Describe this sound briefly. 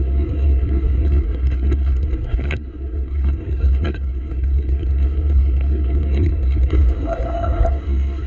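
Wind buffeting the microphone of a camera on a moving bicycle, a loud steady rumble, over tyre noise on a wet road and passing car traffic.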